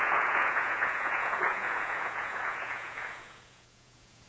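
Audience applause, fading out about three and a half seconds in and leaving a quiet room with a low steady hum.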